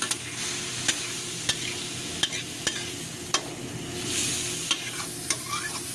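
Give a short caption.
Shredded chicken and onions sizzling in hot oil in a wok, stirred with a spatula that scrapes and clicks against the pan.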